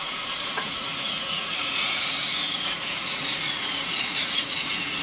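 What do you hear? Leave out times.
Large band saw cutting lengthwise through a dry log: a steady hissing rasp of the blade running through the wood.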